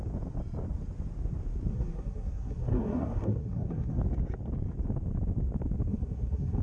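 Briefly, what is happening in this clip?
Wind buffeting the microphone of a camera on a paraglider in flight: a steady low rumble.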